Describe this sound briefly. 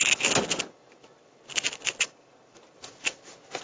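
Rustling and crackling handling noise on the microphone, in three bursts.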